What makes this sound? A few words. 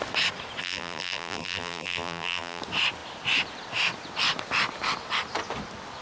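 footsteps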